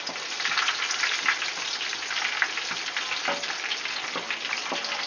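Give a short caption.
Curry leaves sizzling in hot oil with cumin and mustard seeds, a tempering (phodni), with fine crackles throughout.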